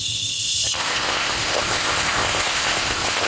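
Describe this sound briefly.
Wood campfire crackling steadily, with many small sharp pops and ticks.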